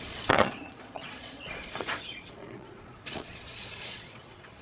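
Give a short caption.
Grilled corn cobs and tongs knocking against a disposable aluminium foil pan as the cobs are set in.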